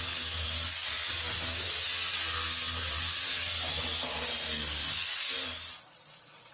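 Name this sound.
spin brush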